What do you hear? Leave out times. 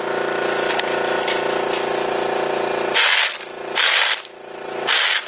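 Electric air compressor running with a steady hum.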